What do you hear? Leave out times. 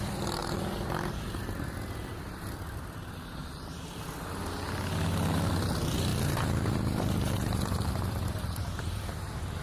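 Cruiser motorcycles riding past one after another, their engines running with a low rumble. The sound swells and fades several times as bikes pass close by.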